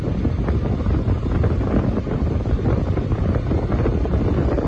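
Heavy wind buffeting on the microphone of a camera riding on a moving two-wheeler at speed, a loud, fluttering rumble.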